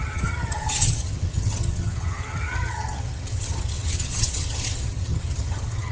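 Maine Coon kittens mewing: a short high mew about half a second in, another about two and a half seconds in, and a third starting at the very end, with light rustling between.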